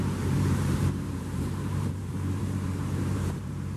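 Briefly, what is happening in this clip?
Steady low hum of boat machinery running.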